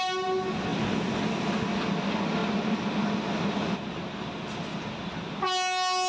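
Train horn sounding a steady single-pitched blast that stops just under half a second in, followed by the running rumble of a train on the tracks. A second horn blast begins near the end.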